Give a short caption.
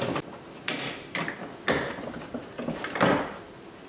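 About five separate sharp clicks and knocks as the window crank handle on a Ford F-150 door panel is fastened with a screwdriver and handled.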